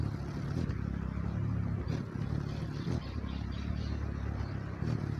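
Hummingbird's wings humming low and steadily as it hovers at a nectar feeder, with a few short sharp clicks.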